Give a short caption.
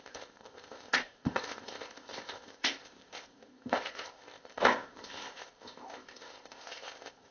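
Plastic blind-bag toy packaging crinkling and rustling as it is handled and opened.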